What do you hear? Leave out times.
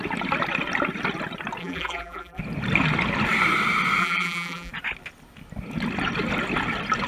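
Scuba diver breathing through a regulator underwater.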